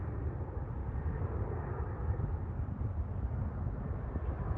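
Distant jet aircraft engine noise carrying across an airfield, a steady rumbling sound with no clear rise or fall.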